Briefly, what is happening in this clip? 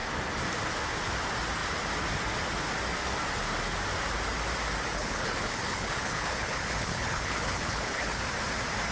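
Steady rain falling on wet asphalt and parked cars, an even hiss.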